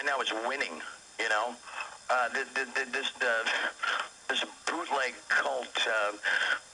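A man's speech from a broadcast, coming through a small portable radio's speaker, thin and tinny with no bass.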